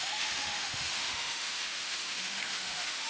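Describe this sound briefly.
A flock of sheep walking over dry fallen leaves, with many hooves making a dense, continuous rustling crunch. Now and then a sheep gives a faint bleat.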